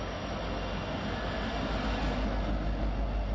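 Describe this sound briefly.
Union Pacific diesel locomotives passing at close range at the tail of a freight train.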